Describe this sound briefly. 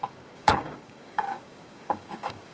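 Chef's knife chopping garlic cloves on a wooden cutting board.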